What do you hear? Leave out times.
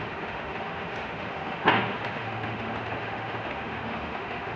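Steady machine-like background hum with a faint steady tone, under a few small clicks of plastic beads being handled at a bead box.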